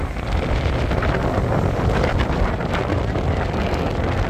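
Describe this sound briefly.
Low steady drone of the ferry's engines.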